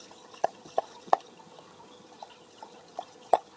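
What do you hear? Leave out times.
Border Collie mother licking her newborn puppy.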